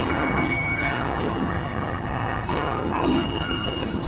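Electric commuter train slowing at a station platform, its brakes and wheels squealing in several thin high tones over the running rumble.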